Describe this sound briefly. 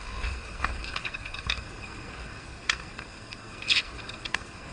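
Skis, ski boots and bindings knocking and clicking on packed snow as skiers step into their bindings.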